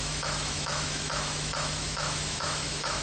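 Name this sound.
metronome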